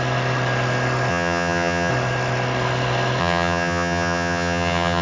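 8 hp outboard motor running steadily at constant speed, pushing an inflatable boat along.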